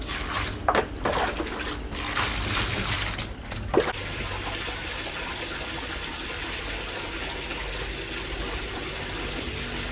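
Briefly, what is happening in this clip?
Water gushing steadily from an open pipe into a plastic basin, with a couple of sharp knocks.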